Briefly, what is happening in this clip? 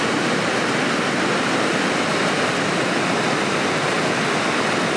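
Shifen Waterfall in heavy flow: a steady, dense rush of falling water plunging into its pool.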